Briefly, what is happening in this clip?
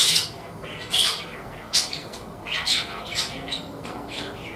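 Small birds chirping.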